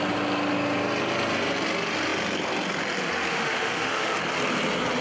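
Nine-cylinder radial engines of Yak-52 and Nanchang CJ-6 aerobatic planes running at power overhead, a loud, steady engine sound whose pitch sags slightly in the first second or so.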